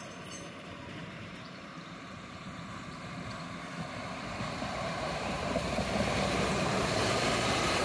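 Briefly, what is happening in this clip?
Gradco hi-rail truck giving two short horn toots as it nears the road crossing.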